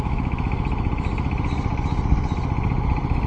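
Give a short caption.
Two-wheel power tiller's single-cylinder diesel engine running steadily as its cage wheels churn a flooded paddy field, getting steadily louder as the machine comes closer.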